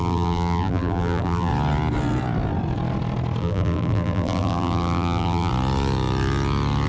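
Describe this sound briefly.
Small four-stroke single-cylinder engine of a Honda CRF110 pit bike revving up and dropping back again and again as it is ridden hard around a dirt track.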